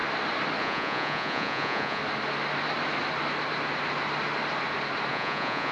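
Steady running of heavy construction equipment: a constant engine drone with a low hum under it.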